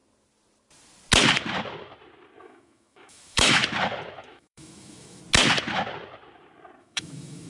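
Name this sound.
rifle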